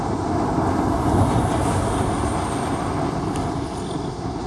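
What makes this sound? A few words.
vehicle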